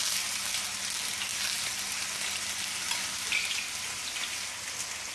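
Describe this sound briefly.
Eggplant halves frying in oil in a pan, a steady high sizzle.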